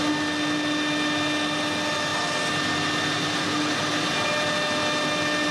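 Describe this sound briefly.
Horizontal side-drilling spindle of a CNC router running with a steady whine, its bit cutting into the edge of a wooden door panel.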